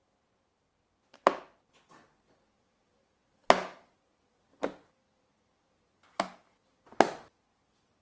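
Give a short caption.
Separate sharp clicks and clacks of metal typewriter parts being handled and worked with a screwdriver, with quiet gaps between them.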